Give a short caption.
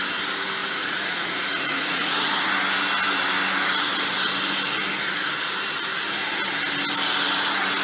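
Hoover WindTunnel Anniversary Edition self-propelled upright vacuum running on carpet: a steady motor hum under a broad rush of suction.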